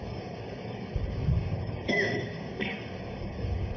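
A short cough or throat-clear into a microphone about halfway through, followed by a smaller one a moment later, over faint hall noise.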